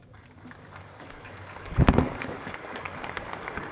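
Audience applause, building up from the start and carrying on steadily, with one loud low thump about two seconds in.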